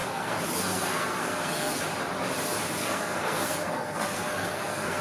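Steady, even background noise with no clear voices, which cuts in and cuts out abruptly.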